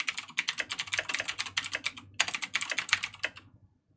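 Typing on a computer keyboard: quick runs of key clicks, broken by short pauses, the longest near the end.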